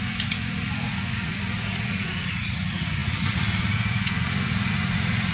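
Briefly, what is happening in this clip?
A steady low mechanical hum, as of an idling engine or motor running, with a few faint clicks.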